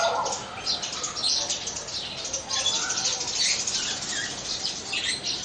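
Clear plastic wrapping film crinkling while a plastic mesh car-seat cushion is handled, with light plastic clicks and rattles. There is a short squeak just after the start.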